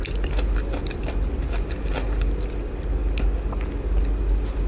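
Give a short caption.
Close-miked chewing of soft, wet food (a bitten tomato slice and eggplant pizza), full of wet mouth clicks and smacks.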